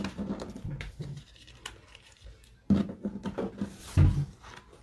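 Clicking and rattling of beaded stretch bracelets handled in the hand, in two spells, with a sharper knock a little past four seconds.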